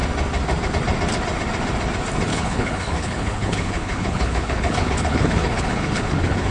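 A boat's engine running steadily with a low hum.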